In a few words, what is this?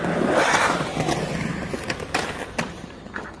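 skateboard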